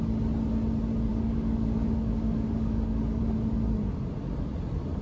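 1997 Camaro's 3.8-litre V6 running smoothly above 2,000 rpm, heard from inside the cabin under way with road noise; its misfire does not show at these revs. A steady drone falls slightly and drops away about four seconds in, and the overall sound gets a little quieter.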